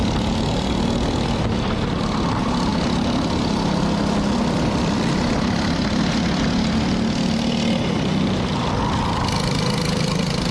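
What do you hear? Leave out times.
Briggs & Stratton LO206 single-cylinder four-stroke kart engine running hard on track, its note rising and falling with the throttle.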